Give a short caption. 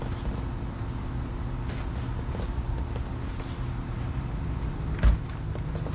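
A steady low mechanical rumble with a faint hum, broken by a few scattered knocks and rustles.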